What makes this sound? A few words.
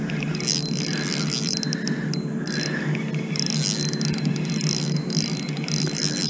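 fishing reel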